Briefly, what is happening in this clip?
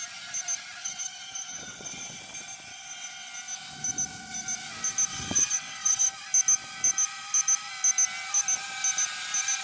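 DJI Spark's remote controller beeping steadily in return-to-home mode.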